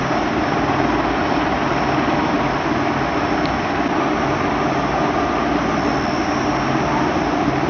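Steady whir of an electric fan-driven appliance running in the room, an even rush of moving air over a low motor hum that does not change.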